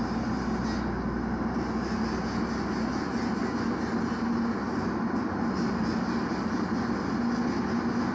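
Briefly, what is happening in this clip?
Tracked excavator's diesel engine running steadily, with an even low hum and no change in speed.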